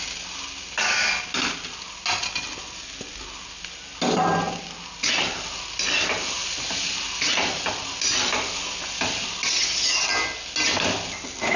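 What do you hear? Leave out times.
Peas and onion frying in oil in a metal wok, sizzling, while a flat metal spatula stirs and scrapes them against the pan in repeated strokes.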